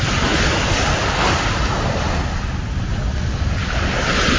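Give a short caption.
Wind rumbling on the microphone.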